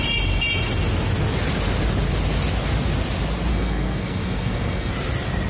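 Steady low rumble of road traffic, with a vehicle horn giving two quick high beeps in the first second.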